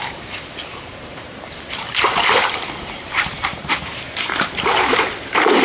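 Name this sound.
water splashing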